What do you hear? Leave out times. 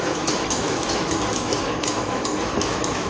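Whiteboard being wiped clean with a duster: irregular rubbing and scuffing strokes across the board, some sharper than others.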